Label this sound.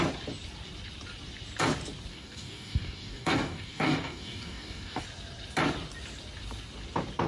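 frying and chopping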